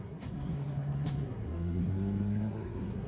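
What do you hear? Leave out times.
Interior of a 2009 Nova Bus LFS city bus on the move: the engine and drivetrain drone steadily.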